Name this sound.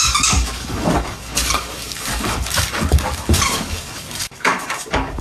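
dog toy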